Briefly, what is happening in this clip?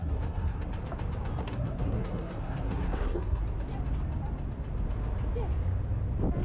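City street ambience: steady traffic running past, with the continuous low rumble of passing cars and trams.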